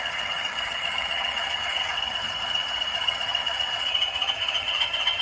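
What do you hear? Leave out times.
Model Class 20 diesel locomotive running over the track.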